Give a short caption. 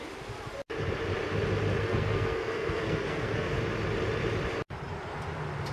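Steady outdoor vehicle hum with wind noise.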